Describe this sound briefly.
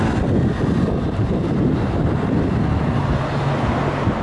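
Level-crossing alarm ringing steadily while an electric commuter train moves off, its motor whine rising in pitch.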